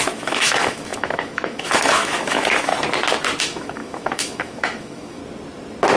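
Clear plastic zip-lock bag holding a set of RC wheels crinkling as it is picked up and handled, in irregular rustles, with a sharper crinkle near the end.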